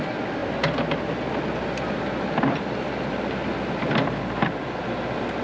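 Mini excavator's diesel engine running close by as the boom and bucket are worked, a steady rumble with several short knocks.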